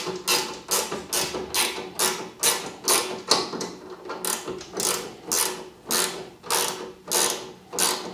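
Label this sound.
ratchet wrench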